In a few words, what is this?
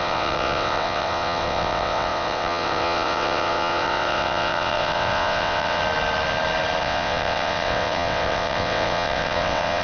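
motorized bicycle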